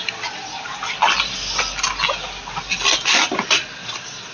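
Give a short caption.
Knife cutting and handling wet cabbage leaves on a tray.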